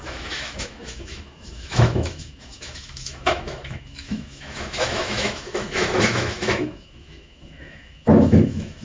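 Rustling and light knocking from a wheeled shopping trolley, its fabric bag and metal frame, as a beagle and a cat push and paw at it. A sharp clatter about seven and a half seconds in is the loudest moment.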